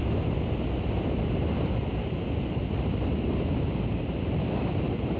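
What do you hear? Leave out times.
Steady wind buffeting on the microphone mixed with road and traffic rumble, recorded from a vehicle moving alongside a truck.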